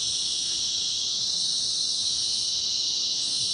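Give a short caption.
Insect chorus in forest.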